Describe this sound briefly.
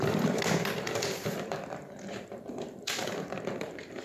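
Ball rattling and clicking around the plastic track of a circular cat track toy as a cat bats at it with its paw.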